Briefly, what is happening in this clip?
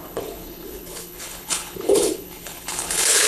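Granola poured from its plastic bag into a plastic storage container.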